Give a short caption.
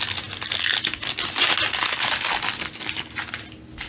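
Foil trading-card pack wrappers being torn open and crinkled by hand, in four spells of rustling with short quiet gaps between them.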